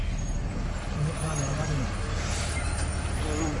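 Diesel truck engine running with a steady low rumble, with faint voices over it.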